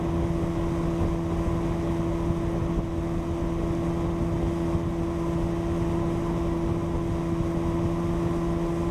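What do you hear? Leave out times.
Center-console boat running across the water at speed.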